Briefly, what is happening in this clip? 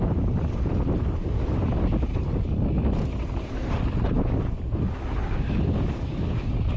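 Wind buffeting the camera microphone of a mountain bike descending a dirt track, steady and heavy in the low end, with the bike's tyres and frame rattling and crunching over the bumpy ground.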